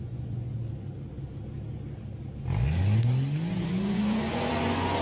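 Off-road SUV's engine running low, then revving hard about halfway through as it climbs a steep rock slab. The pitch rises, holds and starts to fall near the end, under a loud rushing hiss.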